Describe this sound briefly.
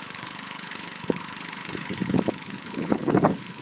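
An engine running steadily.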